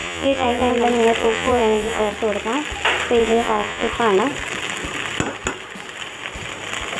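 Spatula stirring fried rice in an aluminium pot: a run of short squeaky scrapes against the pot's side, two or three a second, then a rougher hiss with scattered clicks in the last three seconds.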